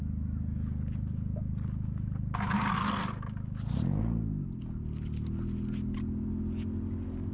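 A motor vehicle engine running steadily, its pitch rising and falling once about halfway through. Over it, a magnet-fishing rope scrapes against a concrete ledge, with scattered short clicks.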